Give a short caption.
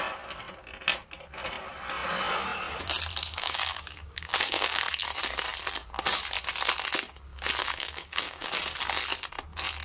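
Plastic sweets bag crinkling as it is handled and torn open, crackling in stretches with short pauses between.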